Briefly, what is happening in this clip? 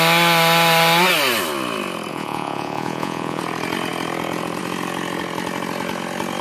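Husqvarna 450 two-stroke chainsaw cutting through a log at full throttle, its pitch sagging and recovering as the chain bites into the wood.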